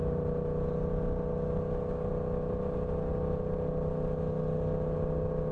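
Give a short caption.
Yamaha R7's parallel-twin engine through a TOCE full-system exhaust, running under way at a nearly constant engine speed.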